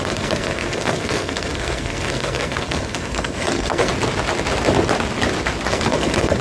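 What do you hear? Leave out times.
Steady rain falling on surfaces.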